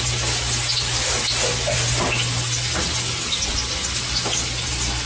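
Onion and garlic sizzling gently in olive oil in a stainless steel wok, with scattered small pops and crackles over a steady low hum.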